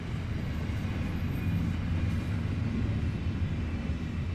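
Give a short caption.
Intermodal freight train rolling past.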